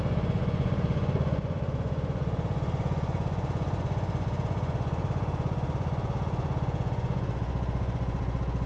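Craftsman LT2000 riding mower's Briggs & Stratton engine running steadily on a new carburetor while its idle speed is adjusted. The engine speed steps down slightly about one and a half seconds in, and again more clearly about seven and a half seconds in.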